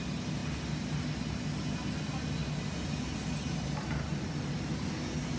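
Industrial panel profile sanding machine running, a steady, even mechanical noise with a constant low hum.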